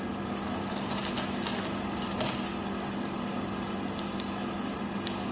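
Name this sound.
plastic bricks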